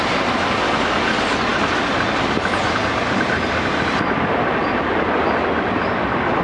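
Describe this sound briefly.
Freight train passing close by.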